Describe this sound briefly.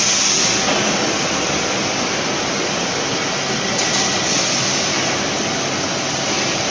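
Particle board production line machinery running with a steady industrial drone, broken by several brief hissing surges.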